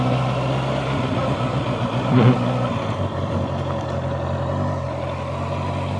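Honda CBR650R's inline-four engine running at a steady low speed, with a brief knock about two seconds in.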